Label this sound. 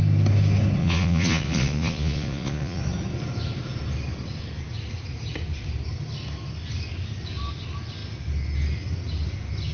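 rooster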